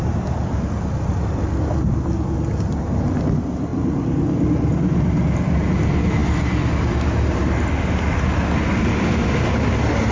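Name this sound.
diesel locomotive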